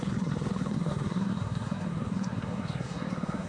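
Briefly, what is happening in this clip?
A small motorcycle engine running steadily.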